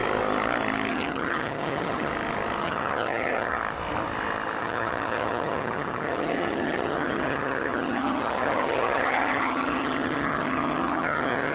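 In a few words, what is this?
dirt bike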